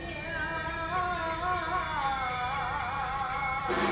Taipei, Taiwan - Traditional theatrical performances
Wanhua District, 貴陽街二段212號, 3 December 2012, 19:37